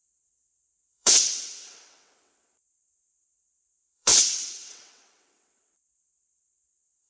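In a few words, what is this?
rifle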